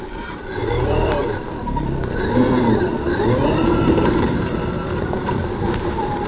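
Radio-controlled trophy truck's motor revving up and down in a few rising and falling sweeps as it drives and slides on loose dirt.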